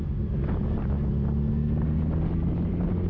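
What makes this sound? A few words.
motorcycle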